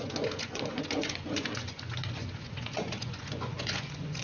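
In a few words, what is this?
frying pan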